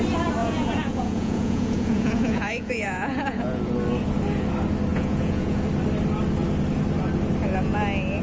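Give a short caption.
A boat's engine running steadily with a low hum, along with wind and water noise.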